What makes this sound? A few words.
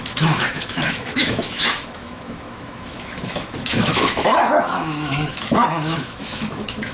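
dog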